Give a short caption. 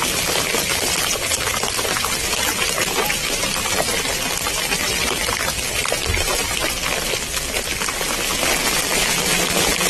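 Steady rain falling: an even hiss of drops with dense fine ticks.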